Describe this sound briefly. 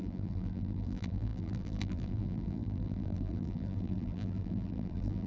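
Steady low rumble inside an airliner cabin on its landing approach, from the engines and the air rushing past the fuselage.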